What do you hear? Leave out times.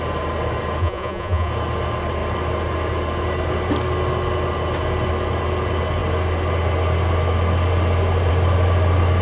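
Steady mechanical hum of a hot water tank heater running while hot water is being drawn in the house.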